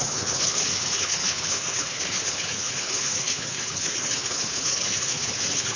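Rice harvesting machine's engine running steadily, a loud continuous drone with a hiss over it; the low hum grows louder near the end.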